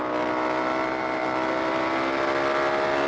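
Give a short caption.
Suzuki DR-Z400 supermoto's single-cylinder engine pulling steadily under way, its pitch rising slowly as the bike gains speed, with wind rush over it.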